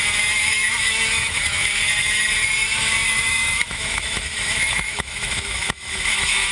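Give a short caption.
TM K9c 125cc two-stroke shifter kart engine at racing speed, revving up and down over and over as it is driven through the gears and corners.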